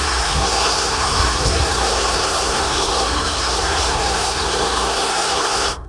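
A hard jet of water from a hose spraying into a rusty steel tub, rinsing loosened rust sludge off wheel rims during electrolytic rust removal, as a steady rushing spray. About six seconds in, the spray cuts out for about a second, then resumes.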